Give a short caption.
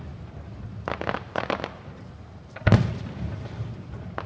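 An aerial fireworks display.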